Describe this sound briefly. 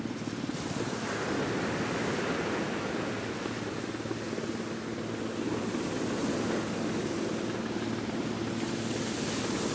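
Sea surf breaking on a beach, with heavy wind buffeting the microphone; the noise rises and falls in loud swells.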